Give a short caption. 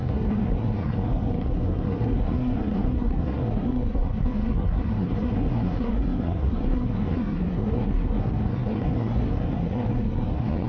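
Sport motorcycle engine running at a steady highway cruising speed.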